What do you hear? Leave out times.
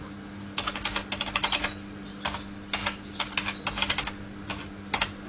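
Computer keyboard being typed on in irregular runs of key clicks, over a faint steady low hum.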